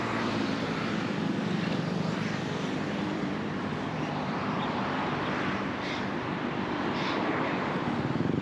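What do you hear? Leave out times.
Road traffic passing close by on a busy multi-lane road.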